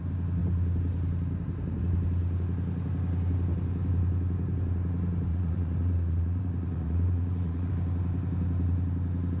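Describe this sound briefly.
Power yacht's engines running with a steady low drone while the boat is underway.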